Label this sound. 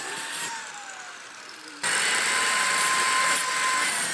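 power saw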